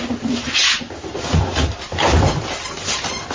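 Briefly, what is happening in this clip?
Heavy cardboard shipping boxes being dragged, scraped and shifted against each other.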